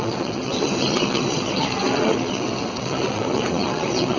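Hoverboard brushless hub-motor wheels of a small electric go-kart rolling slowly over concrete: a steady rolling noise, with a few faint high chirps over it.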